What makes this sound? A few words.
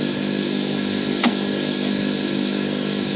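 microphone noise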